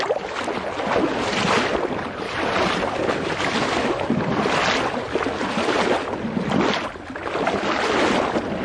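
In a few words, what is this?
fish splashing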